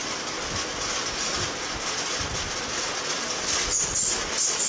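Puppy gnawing a chewstick: a quick run of four or five sharp crunches about four seconds in, over a steady background hiss.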